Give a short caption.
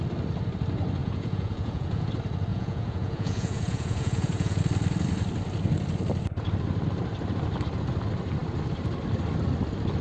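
Motorcycle riding slowly over a rough dirt road: steady low engine and tyre rumble.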